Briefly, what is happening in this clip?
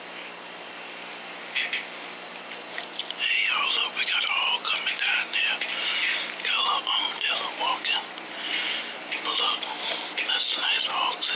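A steady, high-pitched chorus of night insects runs throughout. Over it, soft whispering comes in short runs several times.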